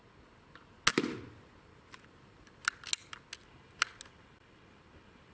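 A sub-12 ft/lb PCP air rifle fires once about a second in, a single sharp crack with a short dull thud trailing after it. A run of smaller sharp clicks and taps follows a couple of seconds later.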